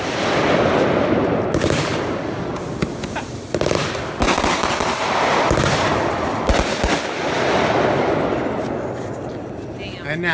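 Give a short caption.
Consumer aerial fireworks going off: a rapid run of sharp bangs and crackling bursts.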